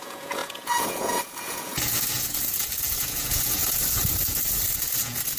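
Stick welding: the electrode's arc strikes about one and a half seconds in and crackles and sizzles steadily as a bead is laid, then breaks off.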